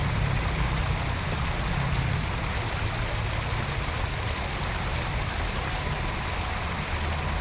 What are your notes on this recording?
Fountain, Binaural recordings, Zoom H4n+ Soundman OKM II